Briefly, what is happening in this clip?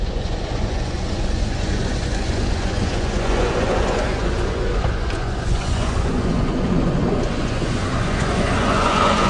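High-pressure water jets of a Futura SSA automatic car wash striking the car's glass and body, heard from inside the car over a steady low machine hum.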